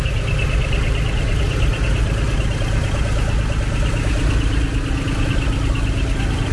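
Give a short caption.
Truck engines idling steadily in a row of parked trucks.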